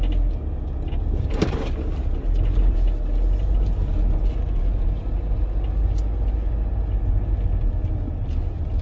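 Car rolling slowly, heard from inside the cabin: a steady low rumble of engine and tyres on a rough gravel surface, with a single sharp knock about one and a half seconds in.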